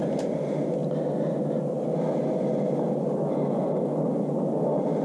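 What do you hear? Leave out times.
Steady rushing background noise.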